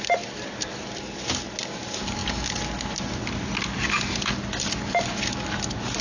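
Self-checkout barcode scanner beeping as items are scanned: two short beeps, one just under half a second in and one about five seconds in, and a fainter beep near the end. Under them run a steady store hum and small clicks of boxes being handled.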